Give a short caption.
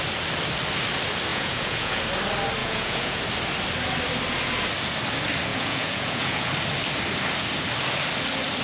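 Heavy rain pouring steadily onto a flooded concrete yard, a constant even hiss of falling water.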